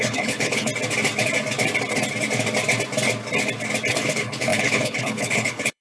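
A car engine idling steadily, then cutting off suddenly near the end.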